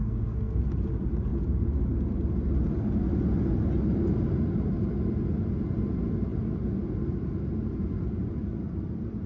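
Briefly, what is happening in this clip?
Airliner landing rollout heard from inside the cabin: a heavy rumble from the wheels on the runway and from the engines.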